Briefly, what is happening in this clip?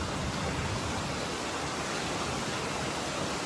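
Fast muddy floodwater rushing past in a torrent: a steady, unbroken rush of water.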